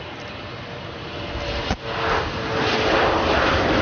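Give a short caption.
Twin PowerJet SaM146 turbofan engines of a Sukhoi Superjet 100 at takeoff thrust.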